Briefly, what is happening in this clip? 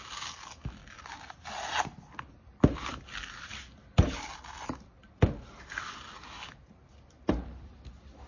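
Nail-art tools and containers being handled on a silicone mat: rubbing and scraping swishes, with four sharp knocks as items are set down.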